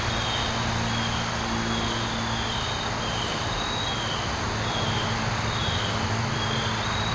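Lawn mower engine running steadily at a constant drone, its pitch wandering slightly, with a short high chirp repeating about one and a half times a second over it.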